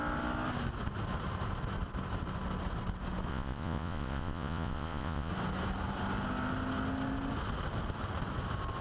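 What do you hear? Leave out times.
Car engine running at road speed under a steady rush of wind and tyre noise; the engine note climbs briefly a few times as the car accelerates.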